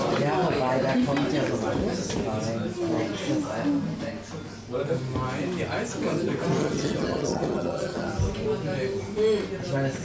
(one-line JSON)
{"title": "erbach, rheinallee: weinstube - the city, the country & me: wine tavern", "date": "2010-10-17 19:02:00", "description": "wine tavern \"maximilianshof\" of the wine-growing estate oetinger\nthe city, the country & me: october 17, 2010", "latitude": "50.02", "longitude": "8.10", "altitude": "86", "timezone": "Europe/Berlin"}